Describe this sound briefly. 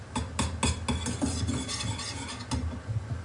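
A utensil stirring a pot of thickening semolina milk pudding, scraping and clicking against the pot.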